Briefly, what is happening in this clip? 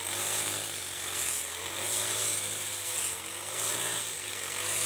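Chinese-made Honda-type four-stroke backpack brush cutter running at high revs while cutting through thick weeds. Its engine note keeps dipping and picking up again as the cutting head bites into the growth and clears it.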